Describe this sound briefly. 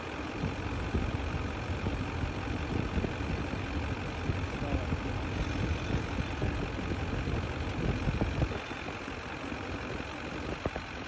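2003 Duramax LB7 6.6-litre V8 turbodiesel idling steadily at operating temperature, its oil filler open for a crankcase blow-by check.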